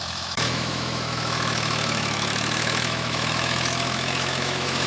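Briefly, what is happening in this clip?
Swaraj 855 tractor's three-cylinder diesel engine running steadily while pulling a cultivator through ploughed soil, growing louder as it comes closer.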